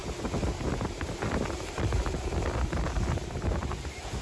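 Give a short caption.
Severe thunderstorm wind of about 70 mph gusting hard and buffeting the microphone. The loudness surges and eases with the gusts.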